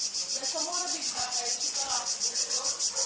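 Cicadas singing in a steady high-pitched pulsing chorus, about six pulses a second.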